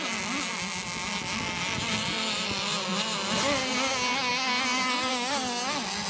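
Two-stroke gas engines of radio-controlled offshore racing boats running at high revs on the water, the pitch wavering up and down as the throttle changes through the turns.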